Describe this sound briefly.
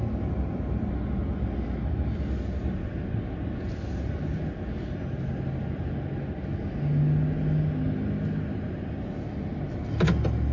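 Steady low road and engine rumble of a car heard from inside the cabin while driving slowly.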